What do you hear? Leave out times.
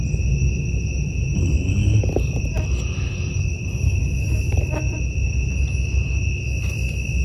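Night insect chorus of crickets trilling steadily at two high pitches, with a few faint clicks.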